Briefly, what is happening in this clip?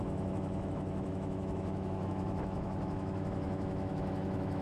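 MTOsport gyrocopter in level cruise: its engine and propeller run at a steady drone that holds one even pitch throughout.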